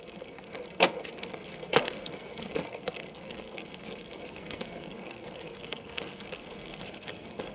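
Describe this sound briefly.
A bike-mounted camera rattling as a cyclocross bike is ridden fast over bumpy grass: a steady rough hum of tyres and drivetrain, broken by sharp knocks and clacks from bumps.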